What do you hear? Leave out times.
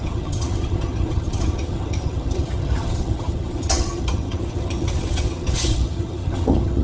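Steady low hum of the stopped lathe and shop, with scattered metallic clicks and clinks as a mating threaded part is handled and tried onto the freshly cut thread.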